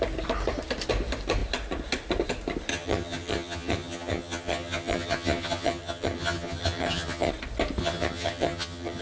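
Footsteps on paper floor protection, heard as dense, irregular crackles and ticks several times a second, over a low rumble.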